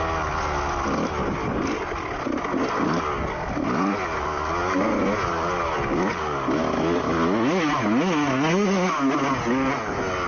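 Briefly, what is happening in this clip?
Honda CR125 single-cylinder two-stroke motocross engine under riding load.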